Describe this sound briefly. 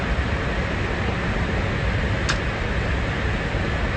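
Steady cabin noise of an Airbus A350 airliner at cruise altitude: a constant, even rush, strongest in the low end.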